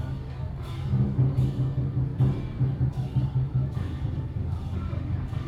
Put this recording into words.
Traditional temple festivals, Firecrackers